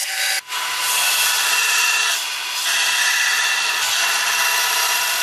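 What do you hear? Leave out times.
Bandsaw cutting through brass plate: a steady, grinding blade-on-metal noise.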